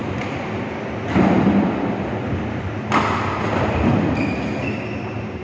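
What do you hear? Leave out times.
Badminton rackets striking a shuttlecock during a rally.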